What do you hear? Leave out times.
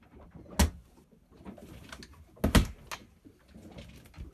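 Two sharp wooden knocks from a boat's cabinet door being handled and shut.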